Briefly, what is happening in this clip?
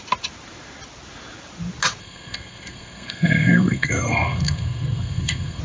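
Scattered sharp clicks and snaps of plastic as the sealed back cap of a wiper motor's control module is pried apart and its circuit board worked free.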